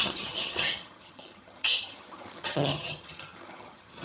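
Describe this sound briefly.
Rummaging in a backpack, with a two-handled metal pan knocking and clanking as it is lifted out and set down on a wooden table. There are several sharp knocks.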